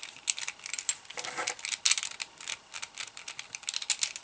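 Quick, irregular clicking and rattling of the plastic pieces of an MF8 Super Square-1 puzzle as it is worked in the hands while its centre screw is unscrewed. The pieces are loose because the screw is nearly out.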